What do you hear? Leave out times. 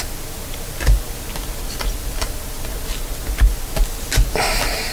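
Stiff chrome Panini Prizm trading cards being flipped through by hand, giving scattered light clicks and soft slides.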